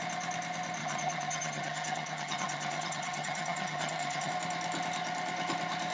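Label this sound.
sewing machine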